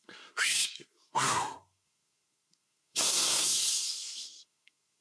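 Can of compressed air spraying: a hiss of about a second and a half that fades as it runs out, the loudest sound here. It comes after a few short breathy puffs.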